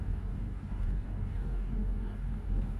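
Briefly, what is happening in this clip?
Car engine running at low speed with tyre and road noise, heard from inside the cabin as a steady low rumble.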